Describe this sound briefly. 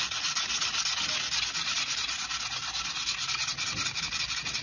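Sandpaper being rubbed over a small metal blower housing and its filled spout, wet.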